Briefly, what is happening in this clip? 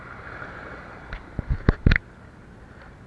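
Sea water lapping softly.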